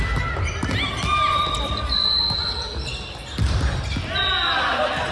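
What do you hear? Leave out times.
Indoor volleyball play in a large gym: players calling out, a few sharp thuds of the ball being struck, and short squeals of sneakers on the court floor, all echoing in the hall.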